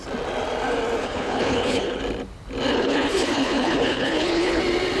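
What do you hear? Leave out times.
Electric motor and gearbox of a radio-controlled scale off-road truck whining under load as it crawls up a steep dirt slope.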